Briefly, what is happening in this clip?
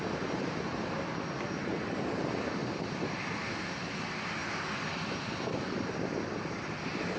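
Aircraft jet engines running steadily.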